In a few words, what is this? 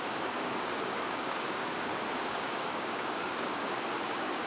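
river rapids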